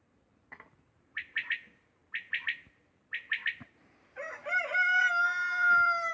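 A quail calling three times, each call a quick run of three notes about a second apart, then a rooster's long crow, the loudest sound, starting about four and a half seconds in.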